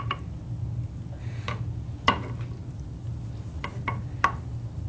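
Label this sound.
spatula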